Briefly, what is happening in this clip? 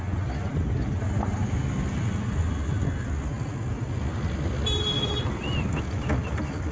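Street traffic heard from a moving horse-drawn tonga: a steady low rumble with several short vehicle horn toots.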